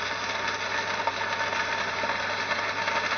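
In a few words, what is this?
angle grinder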